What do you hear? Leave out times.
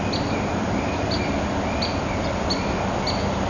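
Small birds chirping.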